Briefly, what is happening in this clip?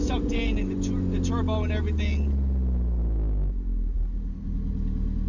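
Alfa Romeo 4C's 1.7-litre turbocharged four-cylinder, fitted with a Eurocompulsion V2 cold air intake, heard from inside the cabin: the engine note falls.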